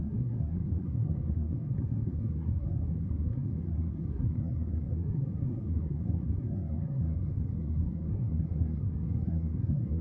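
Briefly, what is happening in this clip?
Steady low cabin noise of a jet airliner in flight, heard from a window seat: engines and rushing air with a faint constant hum, during the climb after takeoff.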